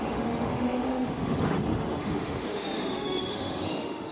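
Glasgow Subway train running past the platform with a steady rumble. A single knock comes just before halfway, and then several high metallic squealing tones set in from the wheels and brakes.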